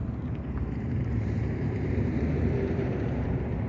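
Wind buffeting a phone microphone outdoors: a steady, low rumbling rush.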